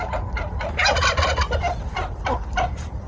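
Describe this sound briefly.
Domestic turkey tom gobbling: three bouts of rapid, gurgling calls, the last one longest.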